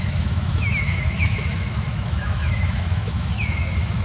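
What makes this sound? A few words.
animal call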